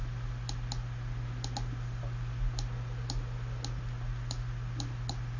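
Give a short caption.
Computer mouse clicking steadily while painting brush strokes in Photoshop.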